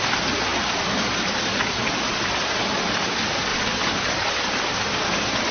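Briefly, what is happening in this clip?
Rain falling steadily, an even hiss of drops.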